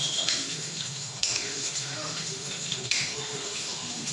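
Pakoras deep-frying in hot oil in a kadhai, a steady loud sizzle, with a few clicks and scrapes of the slotted spoon against the pan as they are turned over.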